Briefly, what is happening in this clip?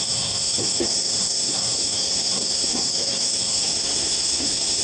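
Insect chorus.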